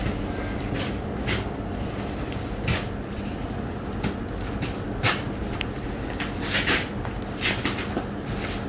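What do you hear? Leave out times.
Bubble wrap rustling and crinkling as the parts of a bicycle repair stand are unwrapped and handled, with irregular clicks and light knocks of the plastic and metal parts, over a steady low hum.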